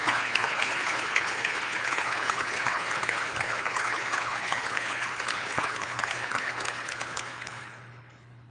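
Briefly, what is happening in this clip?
Audience applauding steadily.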